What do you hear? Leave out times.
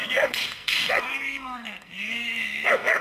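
German Shepherd dog barking in repeated bursts of several quick barks, with high, wavering whines between the bursts.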